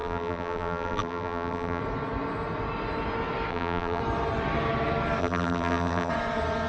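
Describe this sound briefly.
Skydio 2 quadcopter's propellers whining in flight: a steady, multi-toned hum that grows gradually louder.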